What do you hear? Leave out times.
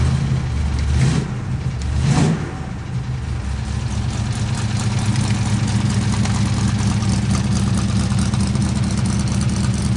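Freshly built tunnel-rammed 383 Mopar big-block V8 running steadily at idle.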